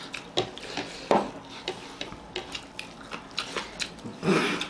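Sounds of people eating rice and curry with their hands: irregular small wet clicks and smacks of chewing, with fingers mixing rice on plates, and a longer, louder wet noise a little after four seconds in.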